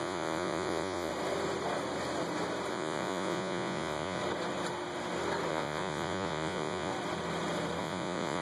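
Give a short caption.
Caterpillar 345B hydraulic excavator's diesel engine running steadily, with a few faint knocks through it.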